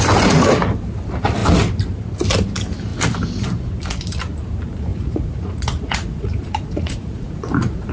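Paper fast-food bag rustling for about a second, then faint, scattered crinkles and clicks of paper wrappers and napkins being handled, with soft chewing between them.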